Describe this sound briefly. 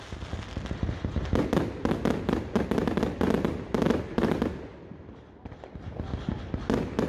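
Aerial fireworks going off in quick volleys: rapid strings of sharp bangs in about five bunches, with crackling in between.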